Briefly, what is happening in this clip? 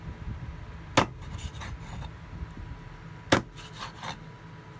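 Meat cleaver chopping a whole raw chicken on a wooden cutting board.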